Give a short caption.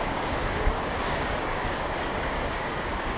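Rushing white water of a river rapid as an inflatable raft runs it: a loud, steady rush mixed with wind buffeting the microphone.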